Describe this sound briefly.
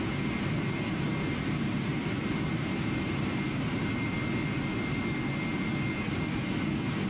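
Boeing 777's jet engines at idle while the airliner taxis, heard from inside the cabin: a steady rumble with a thin, constant high whine over it.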